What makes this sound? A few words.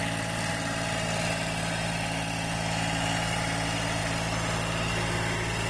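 diesel engine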